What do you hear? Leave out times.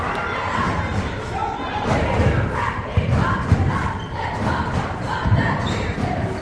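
A basketball being dribbled on a hardwood gym floor, under a crowd of young voices shouting and cheering throughout.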